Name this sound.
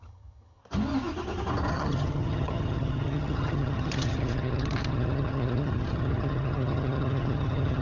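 truck engine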